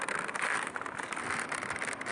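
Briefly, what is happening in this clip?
Clear plastic blister packaging crinkling and rustling as it is handled.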